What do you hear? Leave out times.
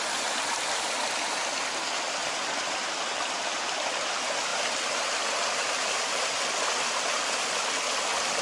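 Small mountain creek running over rocks in a little cascade: a steady, unbroken rush of water.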